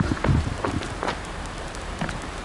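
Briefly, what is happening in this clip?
Irregular knocks, taps and clicks from a jostled handheld VHS camcorder, over a low outdoor background.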